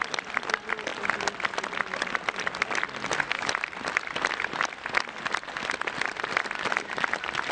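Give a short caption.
A large crowd applauding, steady dense clapping of many hands that keeps on without a break.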